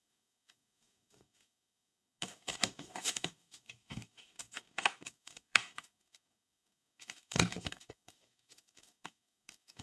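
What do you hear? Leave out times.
Plastic packaging being handled: bursts of crinkling and rustling.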